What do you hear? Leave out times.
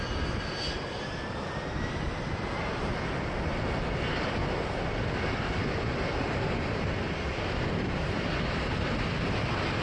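Turbofan engines of a Boeing 767 freighter.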